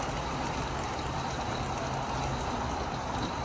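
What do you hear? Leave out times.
G-scale USA Trains model diesel locomotive and container cars rolling along garden track: a steady running noise with a low hum underneath.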